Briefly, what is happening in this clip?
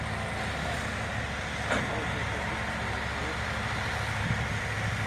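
Steady low drone of a tractor's diesel engine driving a Metal-Fach T659 trailed feed mixer wagon through its PTO while the wagon discharges chopped feed, with a few short clicks or knocks.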